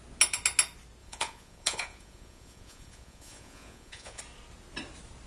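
Light clicks and taps of kitchen utensils and containers: a metal spoon against a bowl and a small plastic cup and its lid set down on the counter. A quick run of four clicks about half a second in, then a few scattered single clicks.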